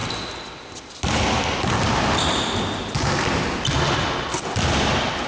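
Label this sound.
basketball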